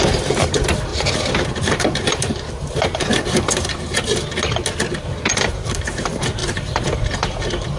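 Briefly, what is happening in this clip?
Steel combination spanner clicking and clinking on the bolts and surrounding metal as the bolts holding the car's wiper motor are undone: scattered sharp metal clicks and knocks.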